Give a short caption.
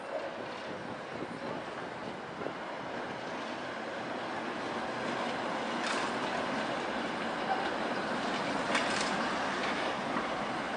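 Electric street trams rolling by on city tracks.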